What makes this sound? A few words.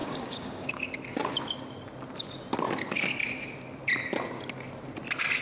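tennis ball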